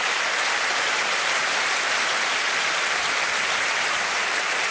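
Studio audience applauding steadily, a dense, even clapping from many hands.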